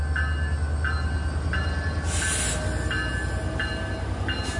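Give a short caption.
Grade-crossing warning bell dinging at an even pace while a BNSF diesel locomotive's engine rumbles heavily as it rolls slowly through the crossing, with a few short hisses.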